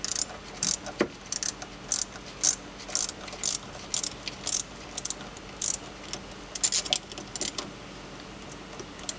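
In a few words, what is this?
screwdriver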